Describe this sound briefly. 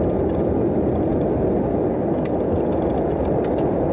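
Steady loud noise of an Antonov An-12's four turboprop engines as the aircraft rolls along the runway, with a few faint scattered clicks.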